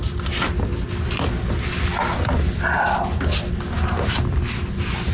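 Scattered light clicks and rustling from hands handling parts at a scooter's front disc brake caliper, over a faint steady hum.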